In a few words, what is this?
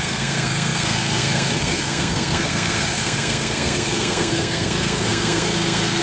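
lawn mower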